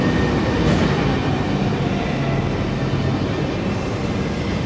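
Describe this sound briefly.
Komatsu FG50ATU-10 LPG forklift's engine running steadily while the mast hydraulics raise the forks.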